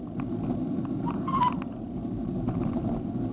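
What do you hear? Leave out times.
Wind rushing over the microphone of a camera on a moving bicycle, with tyre and road rumble.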